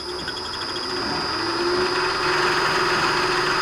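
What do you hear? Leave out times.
Vertical milling machine switched on with a click.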